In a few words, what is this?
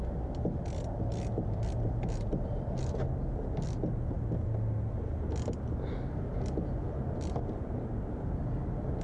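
ratchet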